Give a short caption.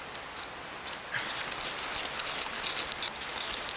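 A ferrocerium rod struck hard and fast with a striker.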